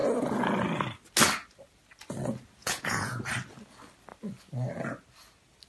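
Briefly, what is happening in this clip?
A pug growling in several short bouts.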